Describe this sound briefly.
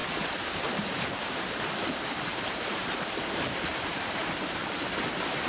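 Steady, loud rush of water pouring over a weir edge into a churning, foaming pool, the channel swollen with snowmelt floodwater.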